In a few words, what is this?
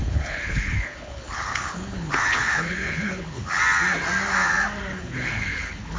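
crow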